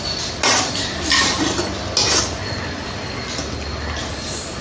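Metal ladle stirring a thick curry in an aluminium kadai, clinking against the pan three times in the first half, with quieter scraping in between.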